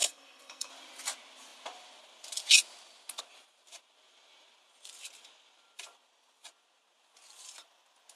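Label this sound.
pointing trowel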